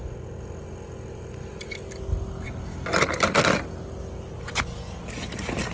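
Die-cast toy cars clattering and clinking against a hard surface: a quick burst of clicks about two and a half seconds in, a single click a little later, and more scattered clinks near the end.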